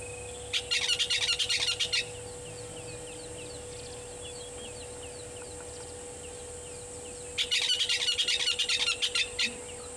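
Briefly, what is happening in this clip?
Bird calls: three bursts of rapid, harsh repeated notes.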